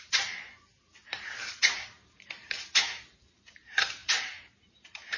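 A cat batting at a plastic slipper: irregular hollow knocks and clatters, about two a second, cutting off near the end.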